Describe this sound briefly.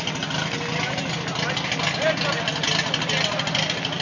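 Portable fire pump's engine running steadily at speed, with shouting voices over it.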